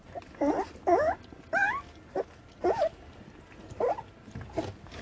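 Puppies squeaking and yelping as they wrestle: a string of about seven or eight short, high cries, each bending in pitch.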